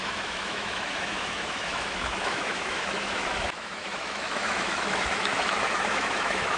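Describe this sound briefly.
Shallow stream water running and trickling over rocks in a stone-lined channel.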